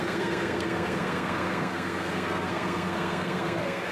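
Boat engine running steadily, a constant droning hum with rushing noise, heard from inside the enclosed passenger cabin of a tender boat under way.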